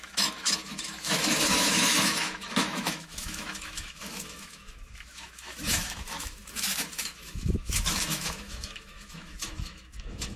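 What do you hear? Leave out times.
Stainless-steel stovepipe sections of a tent wood stove clinking, scraping and sliding against each other as the chimney is fitted by gloved hands, with the tent canvas rustling.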